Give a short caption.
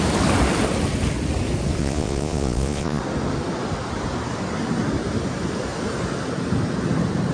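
Ocean surf breaking and washing up the shore, with wind buffeting the microphone.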